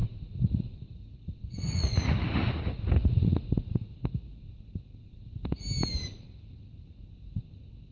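Juvenile long-eared owl giving its high, squeaky begging call twice, about four seconds apart, calling to be fed. A few low knocks in between.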